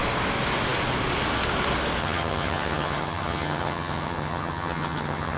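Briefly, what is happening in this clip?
Steady road traffic noise: cars and other motor vehicles passing on a busy city street, with a low rumble of engines and tyres.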